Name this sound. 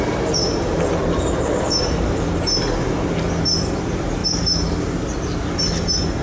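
engine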